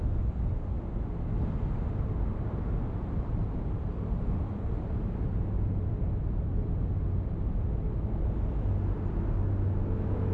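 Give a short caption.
A car driving: steady low engine and road rumble.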